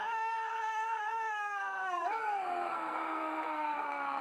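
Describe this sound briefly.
A man and a woman screaming at each other in long, sustained screams.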